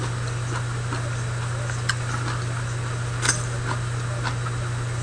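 A steady low hum, with a few faint, sharp clicks and ticks scattered over it.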